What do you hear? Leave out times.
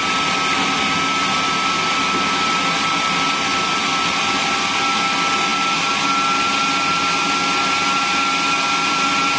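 Food processor motor running steadily with a constant whine, chopping ham and cheese into a dry crumb.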